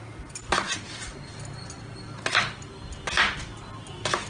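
Kitchen knife cutting a potato into chunks on a wooden chopping board: four separate sharp knocks of the blade striking the board, the third the loudest.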